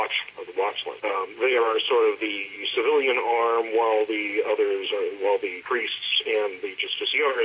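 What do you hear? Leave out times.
Speech only: a person talking steadily.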